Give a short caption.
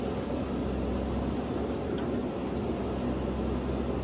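JCB backhoe loader's diesel engine running under load while the backhoe arm digs out bamboo roots.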